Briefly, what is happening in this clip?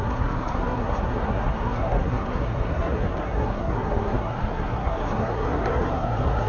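Steady outdoor noise of traffic on the road bridges overhead.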